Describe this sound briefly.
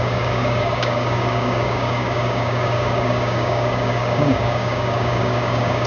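Draft inducer motor of a Luxaire gas furnace running with a steady low hum.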